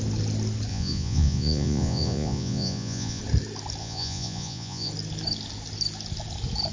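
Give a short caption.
Outdoor ambience: a steady low hum.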